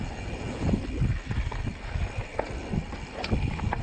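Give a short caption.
Mountain bike rolling fast over slickrock sandstone: a constant low rumble of tyres on rock, with frequent sharp knocks and rattles from the bike over bumps, and wind buffeting the microphone.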